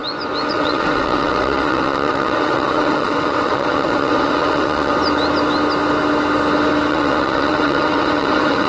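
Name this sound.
ambient hum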